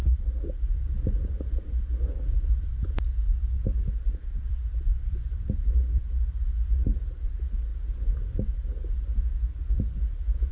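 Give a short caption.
Muffled underwater sound through an action camera's waterproof housing as a diver swims.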